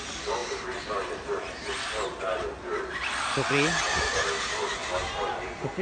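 Small two-stroke nitro engines of 1/8-scale RC buggies buzzing and revving as they race around the track, swelling louder about halfway through, with people talking in the background.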